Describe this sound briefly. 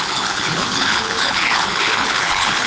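Toy train running laps on a plastic track: a steady whirring rattle of its small motor and gears, with many small clicks.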